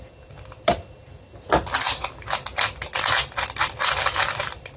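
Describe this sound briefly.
MoFang Jiaoshi MF2S 2x2 speedcube being turned fast by hand.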